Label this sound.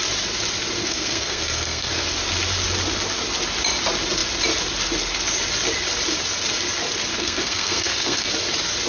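frying pan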